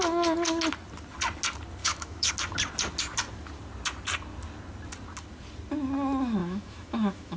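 Rapid kissing smacks against a long-haired Persian cat, mostly in the first half. A few short meows are heard among them: a longer one at the start, a falling one later and two brief ones near the end.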